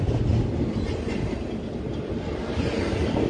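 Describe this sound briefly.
Double-stack intermodal well cars of a BNSF freight train rolling past close by: a steady rumble of steel wheels on the rails, with a few sharper clanks.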